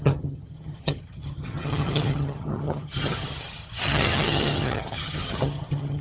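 A soapy sponge being dipped and squeezed by hand in a sink full of foamy water: irregular wet squelching and sloshing, with a longer hissing gush of water and foam from a little past two and a half seconds in.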